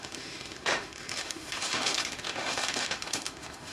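Handling noise: one sharp click about a second in, then an irregular run of small clicks and rustling.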